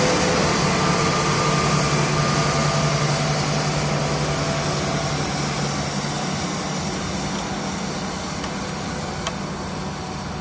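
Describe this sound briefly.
Diesel engines of large farm tractors, a Fendt 930 and a John Deere 8335R, running under load while pulling reversible ploughs through the soil.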